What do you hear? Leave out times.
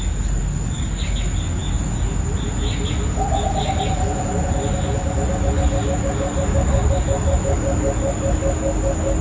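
Evening countryside ambience: a steady high-pitched insect drone.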